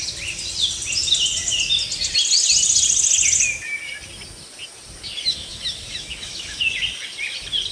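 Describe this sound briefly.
A chorus of many birds calling and chirping, made of short, quick, falling calls, over a low rumble of wind on the microphone.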